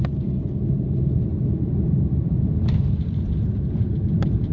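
Steady low rumble inside the cabin of an Airbus A330-200 rolling on the ground after landing, with a few light knocks.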